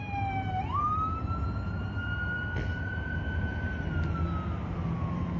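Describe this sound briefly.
Fire truck siren on a slow wail.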